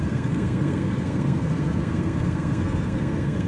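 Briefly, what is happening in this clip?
A vehicle engine idling, a steady low rumble with no change in pitch.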